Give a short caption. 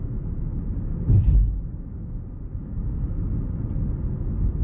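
Steady low road and engine rumble heard from inside a Chevrolet car's cabin while it drives at road speed. A few dull thumps stand out.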